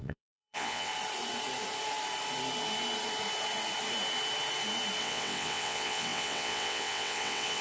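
Hair dryer running steadily, a constant blowing hiss with a faint motor whine, starting about half a second in after a brief silence.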